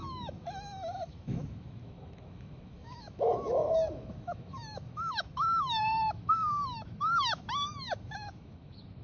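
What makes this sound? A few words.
puppy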